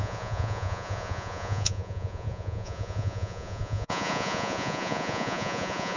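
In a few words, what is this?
helicopter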